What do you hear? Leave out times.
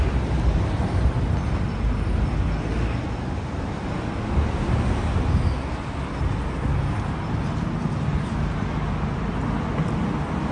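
Road traffic.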